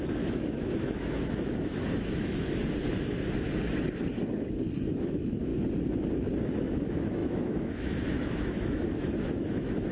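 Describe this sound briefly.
Racing kart's 9 hp engine running at speed through a lap, its note rising and falling several times as the kart accelerates down the straights and slows for the corners.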